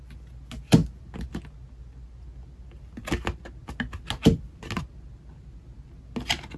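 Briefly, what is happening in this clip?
Photocards being shuffled and flipped in the hands: an irregular scatter of light clicks and taps as the cards knock against one another, some coming in quick little runs.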